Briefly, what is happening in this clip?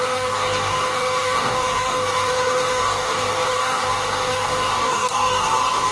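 Kaiser Baas PhotoScanner, a sheet-fed photo scanner, drawing a photo holder through its feed slot: a click as it starts.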